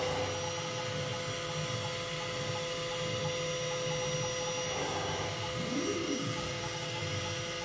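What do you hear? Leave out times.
Homemade 4-axis CNC router running.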